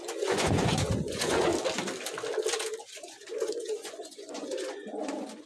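Many domestic pigeons cooing together in a small enclosed loft, a steady overlapping low warble. About half a second in, a brief low rumbling thump sounds under the cooing.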